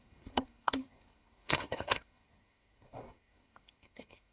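A few short, sharp clicks and knocks, with a quick run of three about two seconds in and fainter ticks later.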